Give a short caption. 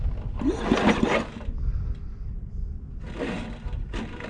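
Recoil starter pulled several times, each pull cranking the 8 HP engine of a 1965 Rover Ranger ride-on mower over briefly without it firing. The plug is out, held against the engine body to check for spark, and there is none.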